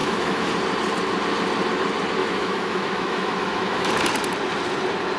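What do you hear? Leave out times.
Steady engine hum and tyre noise inside the cab of a tractor-trailer truck driving on a wet road.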